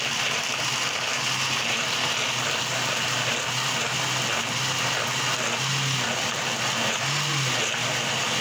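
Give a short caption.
Electric blender running steadily at full speed, churning a mango milkshake into a whirling vortex, with a steady motor hum under the churning.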